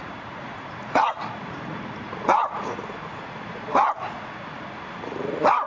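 Long-haired dachshund barking: four single barks, about one every second and a half.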